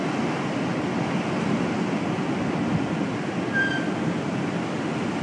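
Steady rush of heavy surf stirred up by an approaching typhoon, mixed with wind. A brief high chirp about three and a half seconds in.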